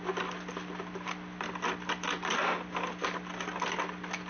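Irregular small clicks, taps and scraping of fingers handling a plastic RC truck body and its plastic roof-rack light bar, as wiring is fed down through a hole in the roof. A steady low hum runs underneath.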